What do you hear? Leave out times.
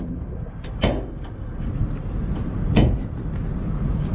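Ratchet chain binder being cranked to tighten a tie-down chain, its pawl clicking in irregular runs with the chain links clinking, over a steady low rumble.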